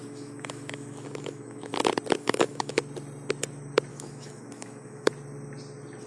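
Footsteps crackling on dry twigs and leaf litter, a quick run of them about one and a half seconds in, over a faint steady low hum.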